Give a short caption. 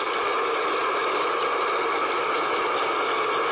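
Model train running steadily on its track, heard up close from a camera riding on it: a steady mechanical whine from its motor and gears over the rattle of the wheels on the rails.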